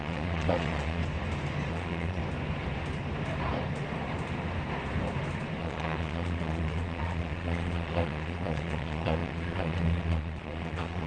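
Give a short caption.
Steady rumble of a moving passenger train heard from inside the carriage, wheels running on the rails with occasional faint clicks.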